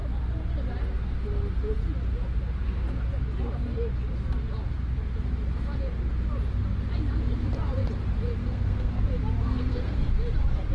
in the Park, Traffic sound, Excavator, Many elderly and foreign care workers, Binaural recordings, Sony PCM D100+ Soundman OKM II
Taichung City, Taiwan, 1 November 2017